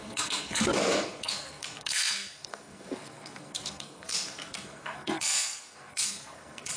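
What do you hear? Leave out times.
Sharp metallic clicks and clacks of a Rock Island Armory 1911 .45 pistol being worked by hand: the slide racked and the hammer dropping in dry fire on a snap cap. Several of them.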